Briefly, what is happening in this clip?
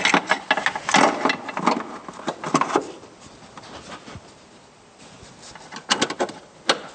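Handling and mounting the car's ECU: irregular clicks and knocks.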